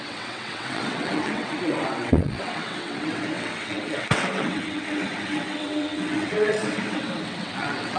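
A dull knock about two seconds in and a sharp click about two seconds later, as the heavy wooden door leaves are handled on the floor, over a steady hum and indistinct talk.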